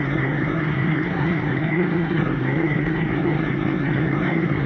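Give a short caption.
Motorcycle engine and exhaust running at a steady cruise, with wind rushing past the rider.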